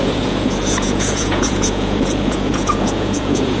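Marker pen writing on a whiteboard, very faint: a string of short, scratchy strokes starting just under a second in and running for about three seconds.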